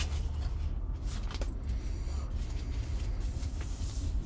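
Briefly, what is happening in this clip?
Paper being handled: pages of a journal rustling and flipping, with scattered light taps and crinkles, over a steady low hum.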